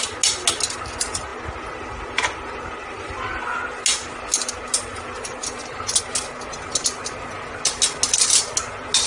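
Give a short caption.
Utensil clinking and scraping against a nonstick frying pan and a ceramic plate as udon noodles are served out. Scattered sharp clicks and clatters.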